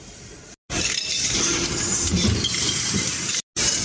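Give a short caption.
Machines working stainless-steel flask tubes and bodies, heard in a series of short clips that each break off abruptly: a busy running noise with metal clinking and rattling.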